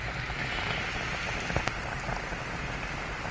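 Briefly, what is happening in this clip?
Creamy chicken stew simmering in a stainless steel pot: a steady, soft bubbling hiss with fine crackles.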